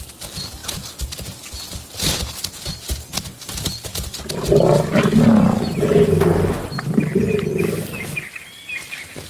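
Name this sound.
lion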